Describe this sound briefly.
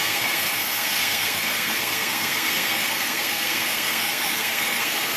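Sawmill band saw running steadily, the blade whirring and hissing as logs are fed through it on the carriage, with slight swells in loudness as the cut goes on.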